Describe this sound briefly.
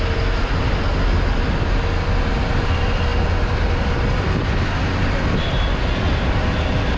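A moving bus heard from inside its cabin: a steady engine and road rumble.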